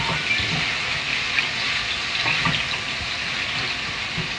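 Steady sizzle of onions frying in hot oil, with breaded cutlets frying in a second pan. A wooden spoon stirs the onions, knocking softly against the pan a few times.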